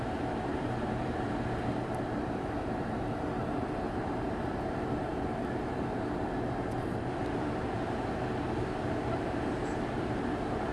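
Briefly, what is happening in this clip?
Steady hum of an empty underground metro station platform, with a few constant tones over an even noise floor that holds level throughout; no train is yet in the station.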